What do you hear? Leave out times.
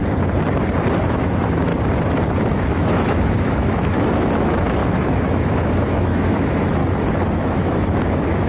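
Boat motor of a small tunnel-hull boat running steadily under way, a constant low hum, with wind buffeting the microphone.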